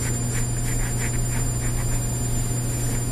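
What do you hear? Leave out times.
Pen tip drawing on grid paper.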